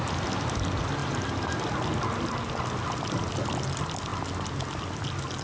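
Lamb broth bubbling in a clay dizi pot over a wood fire, a steady burbling hiss with small sharp crackles from the burning wood.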